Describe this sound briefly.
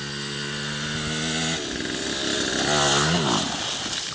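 Small dirt bike engine buzzing, growing louder as it approaches.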